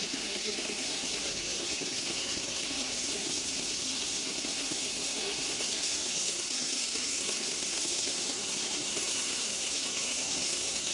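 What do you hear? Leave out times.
Canadian Pacific GE ES44AC diesel-electric locomotives hauling a heavy coal train up grade, engines running hard under load.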